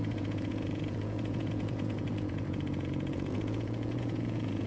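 Small dirt bike engine running at a low, steady throttle, its pitch stepping up slightly about three seconds in.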